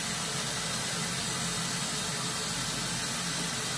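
Kitchen tap running steadily into a pot in the sink, filling it with water for boiling; the flow cuts off sharply at the end.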